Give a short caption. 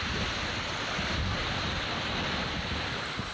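A campfire crackling with many sharp irregular pops.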